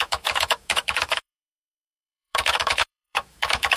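Computer keyboard typing: quick key clicks in spells, a run of about a second and a half, then a silent pause, then shorter runs near the end.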